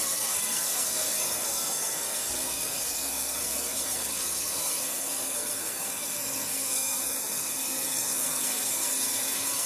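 A steady, even hiss, strongest in the high frequencies, that cuts off abruptly at the end.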